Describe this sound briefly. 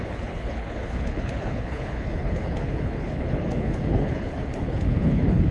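Wind rushing over the microphone, mixed with city traffic, while riding a bicycle.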